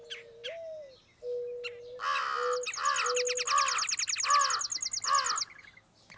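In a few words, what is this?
animal calls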